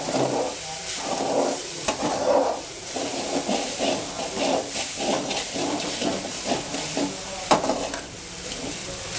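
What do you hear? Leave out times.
Vegetables and freshly added spinach leaves sizzling in a hot pan, stirred and scraped over and over with a spatula, with a few sharp knocks of the spatula against the pan.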